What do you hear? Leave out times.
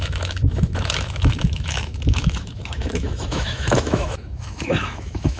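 Plastic snack-bar wrapper crinkling and tearing as it is opened.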